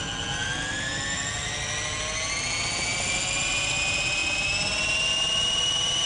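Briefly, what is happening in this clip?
Align T-REX 450SE electric RC helicopter's brushless motor and gear train whining as the rotor spools up.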